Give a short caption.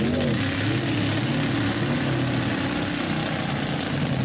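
Lifted 1950s Ford pickup's engine revving hard as its big mud tyres churn through a mud pit and throw mud, the engine pitch rising and falling again and again.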